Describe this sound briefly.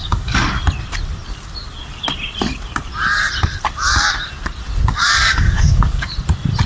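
Football juggling: a leather ball tapped repeatedly off foot, thigh and head, each touch a short sharp knock. Animal calls come in a few times.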